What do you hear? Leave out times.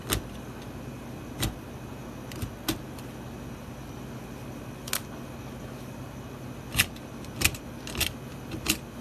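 A screwdriver clicking and scraping against the metal fitting on the side of a 50-litre electric water heater, in short, sharp, irregular clicks over a steady low hum.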